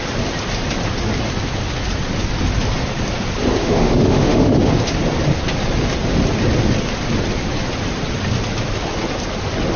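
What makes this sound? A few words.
thunderstorm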